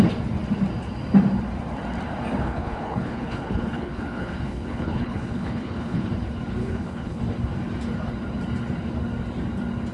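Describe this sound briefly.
Running noise of a moving electric commuter train heard from inside the carriage: a steady rumble and hum.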